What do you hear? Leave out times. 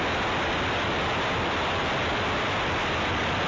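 Steady, loud rush of propeller and airflow noise from a radio-controlled Vans RV-4 model plane in flight, picked up by a small camera mounted on its wing, with a faint low drone underneath.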